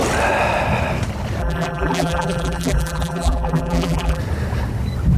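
Wind on the microphone and water slapping against a small boat's hull, over a steady low rumble, with a couple of dull knocks near the start and about a second before the end.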